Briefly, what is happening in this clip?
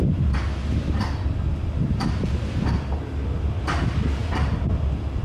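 Weighted sled dragged in jerks across artificial turf by an arm-over-arm rope pull.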